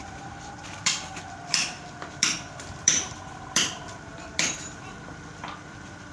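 A metal hand tool striking at a manhole cover, six sharp, ringing blows about two-thirds of a second apart, then a fainter one. These are the knocks of working a stuck cover loose to open the manhole.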